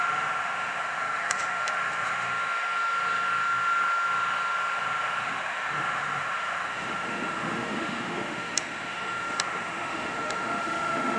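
Twin turboprop engines of a Canadair amphibious water bomber idling, a steady high whine over a hiss of engine noise, with a few faint clicks.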